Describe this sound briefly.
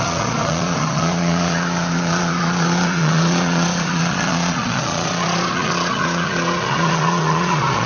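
Van engine revving hard with the rear tyres spinning and squealing on the asphalt in a smoky burnout.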